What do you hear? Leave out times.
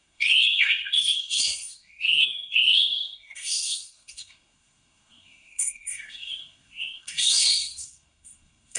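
Two male common ioras calling at each other in a territorial duel.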